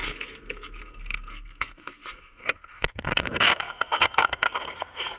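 Rolling noise, rattling and scraping picked up by a low-mounted camera riding along a paved bike lane, with irregular knocks that grow denser and louder from about three seconds in.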